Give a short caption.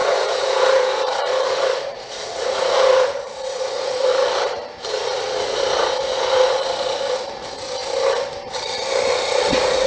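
Wood lathe turning a hardwood duck call blank while a hand-held turning tool cuts it, peeling off shavings: a steady scraping hiss over a constant hum.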